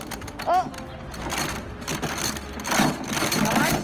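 A young child's short high-pitched voice sounds and quick giggly calls, with knocks and rattles from a playground bucket swing on metal chains near the start and again about three seconds in.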